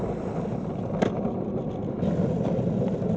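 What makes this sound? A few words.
longboard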